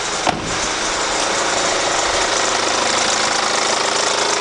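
Kia Grand Carnival engine idling with a fast, cricket-like chirping mixed into the engine note, which the mechanic traces to a failing crankshaft damper pulley. A single thump about half a second in, like a car door shutting.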